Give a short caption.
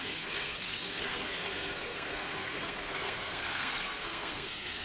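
SENFENG SF3015G fiber laser cutter cutting steel sheet: a loud, steady hiss of the cutting jet at the nozzle, swelling and easing now and then as the head cuts.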